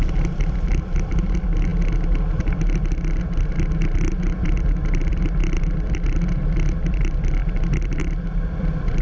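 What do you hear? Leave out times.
Road bicycle ridden at speed on a paved lane, heard through a handlebar-mounted GoPro: a steady, loud rumble of road vibration and air noise, with many small knocks and rattles.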